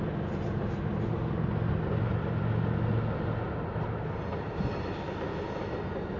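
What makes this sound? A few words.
freight train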